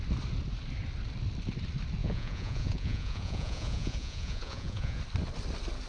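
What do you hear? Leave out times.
Wind buffeting the action camera's microphone while a Scott Scale 950 hardtail mountain bike rolls over a leaf-strewn dirt trail.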